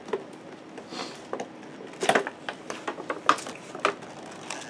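Cardboard box and plastic packaging being handled and opened by hand: scattered crinkles, taps and clicks, busiest and loudest a little past halfway.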